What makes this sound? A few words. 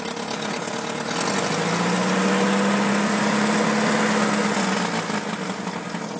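dumper engine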